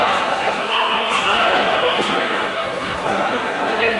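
Several young people's voices calling out and chattering over one another, echoing in a large gymnasium.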